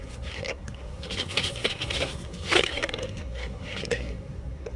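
Irregular crunching and scraping, with one louder crunch about two-thirds of the way through.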